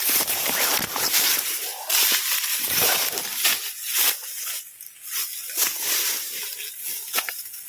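Irregular rustling and crunching of leaves and undergrowth, made up of many short crackles that come and go unevenly.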